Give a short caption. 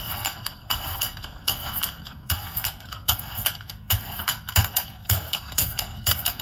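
A hand brayer rolling tacky acrylic paint back and forth over a gel printing plate, making a quick, irregular run of sharp sticky clicks.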